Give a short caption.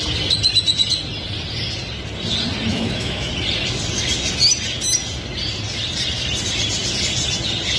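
Many caged songbirds chirping and twittering at once in a dense, unbroken chorus.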